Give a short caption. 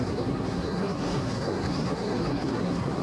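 A Daimler Fleetline double-decker bus cruising at steady speed, heard from the upper deck: its rear engine and drivetrain running with road noise and the rattle of the body.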